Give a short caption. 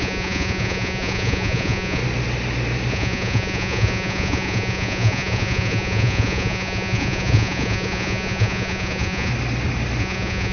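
Dredger pump machinery running steadily with a constant low drone while it sucks sand slurry out of the hold.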